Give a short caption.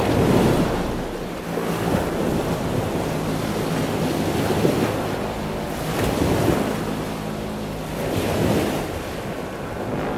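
Rough sea.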